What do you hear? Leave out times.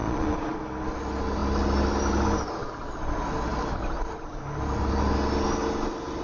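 Freightliner semi's Detroit Diesel engine pulling through the gears of a 13-speed manual transmission, heard from inside the cab. The engine drone drops out briefly several times at the shifts and picks back up at a new pitch, with a turbocharger whistle rising and falling over it.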